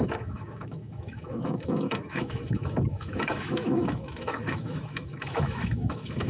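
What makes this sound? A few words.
water splashing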